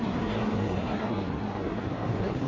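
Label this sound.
diesel train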